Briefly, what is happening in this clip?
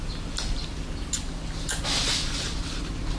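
A person eating.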